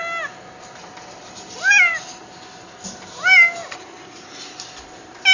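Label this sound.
cat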